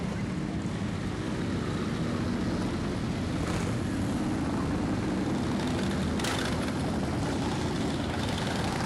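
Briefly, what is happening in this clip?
A stream of motorcycles riding past close by, their engines running loud and overlapping, each one's pitch rising and falling as it passes.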